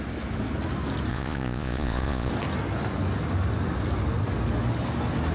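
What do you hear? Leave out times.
City street traffic.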